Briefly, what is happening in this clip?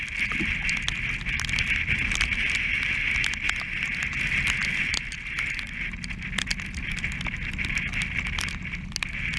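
Strong wind buffeting a deck-mounted camera on a heeled sailing yacht, with a steady rushing hiss and a low rumble of the boat moving through rough sea. Many small sharp ticks, like spray striking the camera, run through it.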